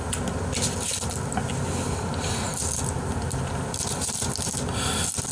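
Close-up eating sounds: wooden chopsticks handling raw beef and a sheet of dried laver, giving scattered small crinkly clicks and crackles that bunch up near the end.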